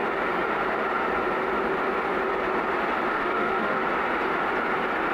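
A train passing close by, its wheels on the rails making a loud, steady rolling rush with a faint steady hum in it.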